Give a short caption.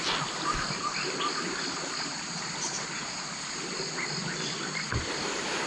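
Insects in the riverside jungle keeping up a steady, high, thin drone.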